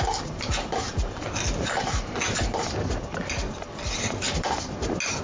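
Wet acrylic paint being scraped off a canvas and wiped into a plastic cup: quiet, irregular short scrapes and taps, a couple a second.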